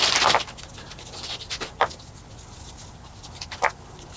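Small plastic bags and waxed paper being unwrapped by hand: faint crinkling with one louder rustle about half a second in, then quieter handling with two light clicks, about two and four seconds in.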